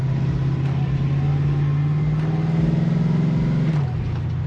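LS-swapped 1970 Chevrolet Nova's V8 pulling under steady acceleration, its note climbing slowly, then dropping sharply about four seconds in.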